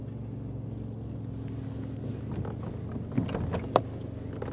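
Steady low hum of a motor under a kayak angler fighting a fish. About three and a half seconds in comes a short cluster of clicks and rattles from rod and reel handling, ending in one sharp click.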